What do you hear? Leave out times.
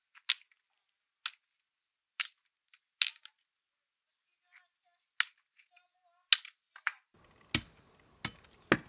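A hand sickle's blade worked against a wooden staff.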